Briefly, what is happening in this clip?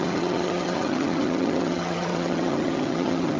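Twin turboprop engines and propellers of a CAL FIRE OV-10A Bronco air attack plane in cruise, heard inside the cockpit as a loud, steady drone over airflow hiss.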